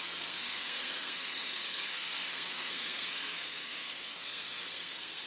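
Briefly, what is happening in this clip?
Hypertherm Powermax 600 air plasma cutter cutting a round hole through quarter-inch steel plate: a loud, steady hiss of the torch's arc and air stream that runs without a break.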